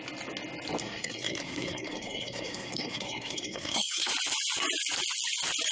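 Batter-coated cauliflower pieces dropped by hand into hot oil for their second fry, the oil sizzling faintly at first. About three and a half seconds in, a much louder, dense sizzle with crackling takes over as the pan fills with bubbling pieces.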